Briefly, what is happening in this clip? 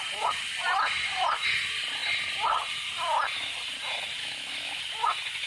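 A run of short animal-like calls, coming irregularly and often in quick clusters, over a steady high hiss.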